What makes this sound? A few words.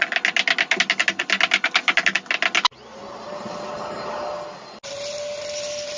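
vacuum cleaner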